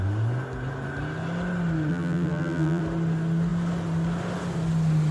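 Land Rover Defender's engine revving up hard over about a second and a half, then held at high revs as the truck ploughs through deep mud, with water and mud splashing.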